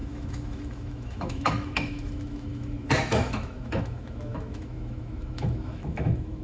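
A few sharp knocks and clicks of objects being handled and set down, the loudest cluster about three seconds in, over a steady low hum.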